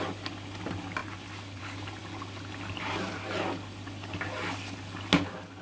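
A metal spoon stirring simmering mutton karahi gravy in a non-stick pot: liquid sloshing and bubbling, with a few sharp knocks of the spoon on the pot, the loudest about five seconds in. A steady low hum runs underneath.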